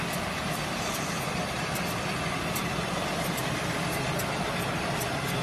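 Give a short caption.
JD100 egg roll production line running: a steady, even machine hum with occasional faint ticks.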